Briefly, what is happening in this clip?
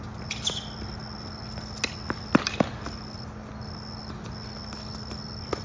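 Insects chirping in a steady high pulsing trill over a low steady hum, with sharp tennis ball strikes off rackets at intervals.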